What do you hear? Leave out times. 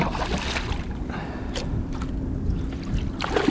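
A hooked redfish thrashing and splashing at the water's surface beside a kayak.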